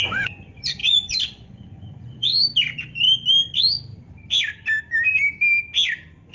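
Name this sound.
magpie-robin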